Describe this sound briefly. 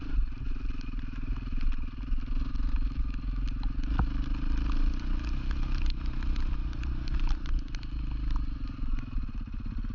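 An off-road rally motorcycle's engine runs continuously, its revs rising and falling, over a heavy low rumble. Many small clicks and knocks run through it.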